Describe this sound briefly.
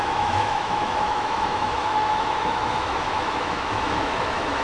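Tokyo Metro 16000-series subway car running at speed, heard from inside the car: a steady whine from its Toshiba IGBT inverter and permanent-magnet synchronous motors, rising slightly as the train accelerates through about 70 km/h.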